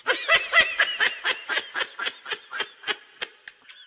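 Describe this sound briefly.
High-pitched laughter in quick, repeated giggling bursts.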